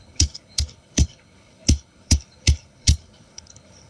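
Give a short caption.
Stone pounder crushing garlic cloves on a granite slab.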